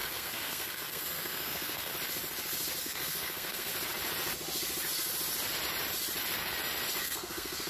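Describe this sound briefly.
Compressed air hissing from an air-hose nozzle as it blows dust out of a cylindrical truck air filter element, over the steady running of a belt-driven piston air compressor.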